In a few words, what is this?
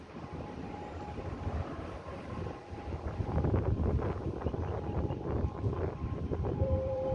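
train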